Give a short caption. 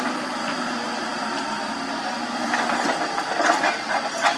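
Hyundai 220 excavator's diesel engine running steadily under load as it loads a dump truck.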